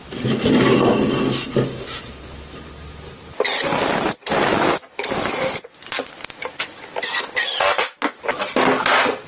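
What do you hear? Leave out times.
Cordless drill driving screws into maple boards.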